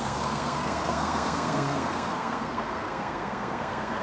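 Road traffic: cars driving past, a steady hum of engines and tyres.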